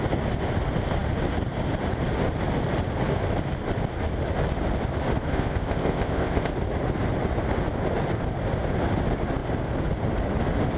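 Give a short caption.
Car driving on a wet road, heard through an outside-mounted camera: a steady rush of wind on the microphone over tyre and road noise.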